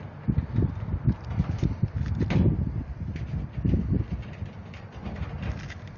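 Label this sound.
tool handling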